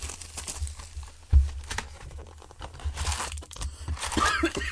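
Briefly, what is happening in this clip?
A hobby box of Upper Deck hockey cards being opened by hand: its wrapping and the card packs' wrappers tearing and crinkling in irregular spurts. There are a few dull thumps of handling.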